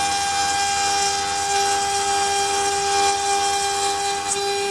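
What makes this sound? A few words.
CNC router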